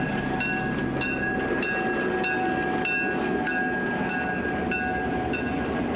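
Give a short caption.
EMD GP7 diesel locomotive's bell ringing steadily in even, repeated strokes over the rumble of its diesel engine, which grows louder as the locomotive rolls closer at low speed.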